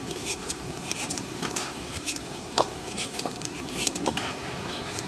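Serrated vegetable peeler scraping the skin off a raw potato: a run of short, irregular crisp scrapes and ticks, with one sharper tick about three seconds in.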